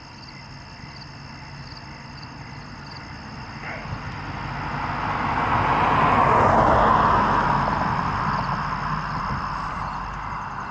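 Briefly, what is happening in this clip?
Crickets chirping.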